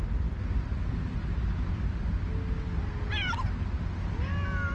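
Two cats yowling at each other in a territorial standoff: a low drawn-out moan about halfway through, a short high quavering cry, then a long low yowl near the end, over a steady low rumble.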